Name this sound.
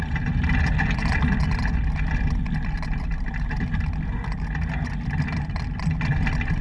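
wind and water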